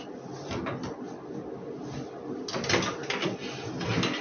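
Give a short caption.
Bubble-wrap packing rustling and crinkling in several short bursts as lacquered armour pieces are handled and lifted out of a cardboard box.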